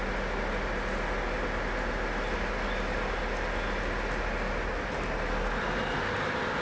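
KiHa 40 series diesel railcar's engine running steadily as the train stands ready to depart; about six seconds in the low engine note changes and the sound grows a little louder as the train prepares to pull out.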